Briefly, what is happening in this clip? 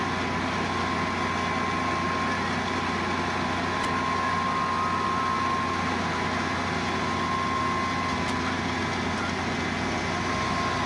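Fire engines' diesel engines running steadily at the fireground, driving the pumps and the aerial ladder platform, with a constant whine over the low engine hum.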